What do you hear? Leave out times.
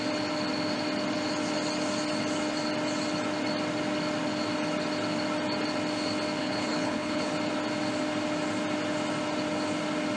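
Hot air rework station blowing steadily, a constant hiss with an even low hum, as it reflows a replacement Tristar 1612A1 charging IC onto an iPad mini 5 logic board.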